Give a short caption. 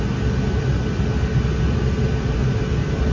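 NI Railways Class 3000 (CAF C3K) diesel multiple unit running between stations, heard from inside the train: a steady rumble of the engine and wheels on the track, with a faint steady whine over it.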